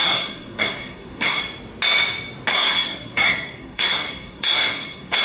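A spatula tapping a plate in a steady beat: about nine evenly spaced clinks, roughly one every two-thirds of a second, each ringing briefly.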